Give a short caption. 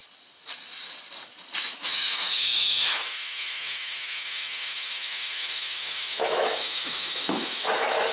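Air hissing out of a Craftsman tractor tire through its valve stem with the valve core removed.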